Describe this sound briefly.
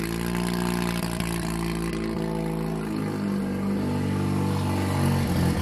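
Single-turbo Mazda RX-7 FD3S's twin-rotor rotary engine running, its pitch stepping up and down a few times.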